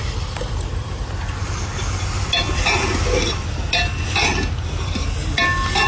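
Metal utensil clinking against a metal cooking pot three times, about a second and a half apart. Each strike rings briefly and is followed by a softer knock about a third of a second later.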